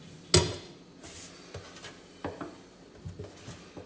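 A sharp metal clank about half a second in, as the chrome drain strainer meets the stainless steel sink while being set into the drain opening, followed by a few lighter knocks and rubs of handling.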